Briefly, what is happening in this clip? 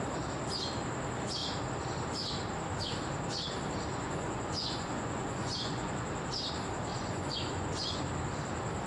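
A sparrow chirping over and over.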